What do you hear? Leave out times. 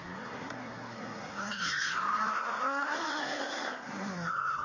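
Nissan R32 Skyline coupe driven hard around an autocross course: the engine revs up and drops again and again through the turns, with tyres squealing at times as the car slides.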